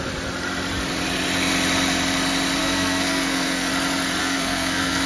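Chevy Equinox 2.4-litre four-cylinder engine idling steadily with a newly fitted serpentine belt running on its pulleys, with a constant hum over the idle.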